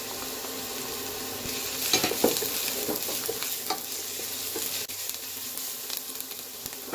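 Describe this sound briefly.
Chopped red onion and garlic sizzling steadily in hot oil in a stainless steel pan, with scattered crackles, opened by one sharp knock.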